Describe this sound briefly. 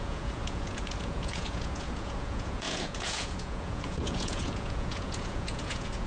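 Plastic sauce sachets crinkling and rustling in the hands as they are torn open and squeezed out.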